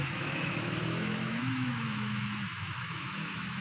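Small motorcycle engine running as the bike rides through rainwater flowing across the road; its pitch rises, then falls and fades about two and a half seconds in. A steady hiss of rain and running water carries on throughout.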